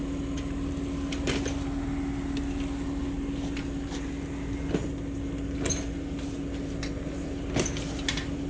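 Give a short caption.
Rusty metal wire cart knocking and clattering as it is handled and loaded into a cargo van's open sliding side door.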